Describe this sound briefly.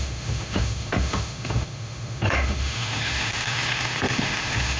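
Chicken and onion frying in a saucepan, sizzling, while a spatula stirs and scrapes, clicking and knocking against the pan.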